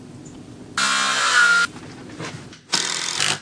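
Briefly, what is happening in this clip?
Two short bursts of a cordless drill-driver running into timber studs.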